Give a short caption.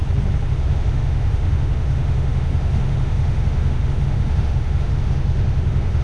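Side-by-side UTV engine idling, heard from inside its cab as a steady low rumble.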